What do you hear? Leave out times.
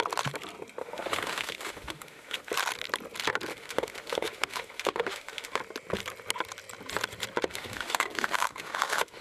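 Water sloshing and gurgling against a camera held underwater among swimming snorkelers, with many sharp clicks and knocks from moving water and the housing.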